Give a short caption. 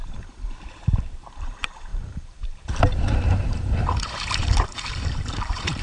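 Water sloshing and splashing around a person's legs as he wades through a shallow stream, with a low rumble of handling noise on the body-worn camera.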